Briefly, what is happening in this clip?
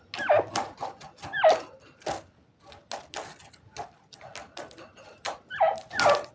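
Caged grey francolin (Irani gora teetar) calling: a string of short, sharp clucking notes.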